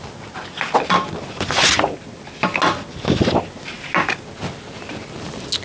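Paper letter cards being handled and swapped on a flipchart easel: a run of irregular rustles, slides and light taps.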